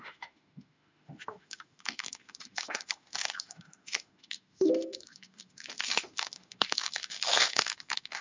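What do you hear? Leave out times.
Baseball card pack's foil wrapper being torn open and crinkled by hand.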